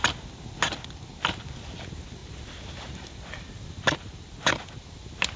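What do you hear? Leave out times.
A blade chopping at a green wooden stick, whittling it into a pot hanger.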